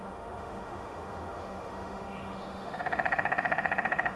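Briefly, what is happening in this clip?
Downy woodpecker drumming on a broken-off dead branch.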